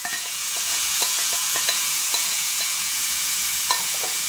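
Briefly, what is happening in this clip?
Spatula stirring and scraping chopped onion frying in oil in a karai, with frequent short scrapes and taps against the pan.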